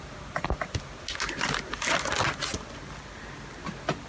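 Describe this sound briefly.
A page of plastic trading-card sleeves being turned in a ring binder.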